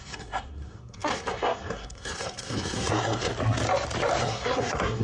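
Clear plastic wrap around a laptop crinkling and rustling as it is handled and pulled from a molded pulp packaging tray. There is a sharp knock about a second in, and the crinkling is busiest in the second half.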